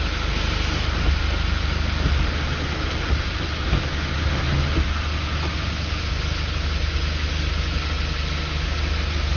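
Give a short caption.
Kia Sorento's engine idling steadily, heard inside the cabin as a constant low hum under an even hiss of air.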